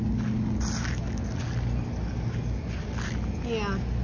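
Footsteps walking over grass and gravel, a few soft scuffs over a steady low rumble, with a short spoken "yeah" near the end.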